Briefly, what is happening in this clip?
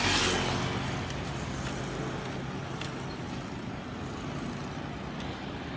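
Street traffic with two close pass-bys.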